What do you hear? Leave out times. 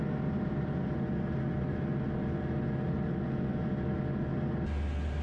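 DynAero MCR01's piston engine and propeller droning steadily during a climb, heard inside the cockpit, with a row of steady engine tones over a noisy hum.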